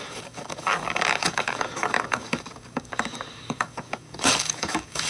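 Plastic packaging crinkling and clicking as a small doll figure is worked free of its clear plastic box insert, with a run of small irregular clicks. About four and a half seconds in comes one sharp click, the loudest sound, as small cutters snip a plastic tag fastener holding the figure in.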